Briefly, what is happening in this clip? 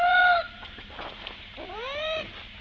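Baby monkey crying: three drawn-out, high-pitched cries.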